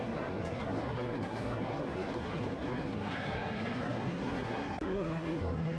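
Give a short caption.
Wooden roller coaster train running loudly along its wooden track, with riders yelling and screaming.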